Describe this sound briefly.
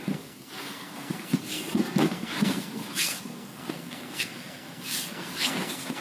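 Two grapplers in cotton jiu-jitsu gis scrambling on foam mats: thumps of bodies, hands and feet on the mat.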